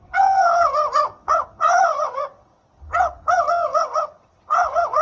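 Australian magpie calling in three runs of fast, wavering warbled notes.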